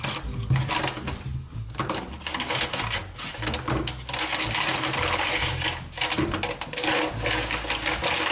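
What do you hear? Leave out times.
Brown paper packaging rustling and crinkling while thin wooden clothes rack pieces are pulled out and set down, with light wooden clicks and clatter throughout.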